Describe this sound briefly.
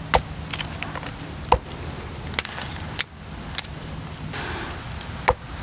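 Knife blade (a Mora Garberg) shaving curls down a thin wooden stick pressed against a log to make a feather stick.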